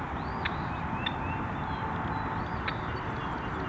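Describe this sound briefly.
Dawn field ambience: a steady low rumble under scattered sharp chips and a few short whistled songbird notes.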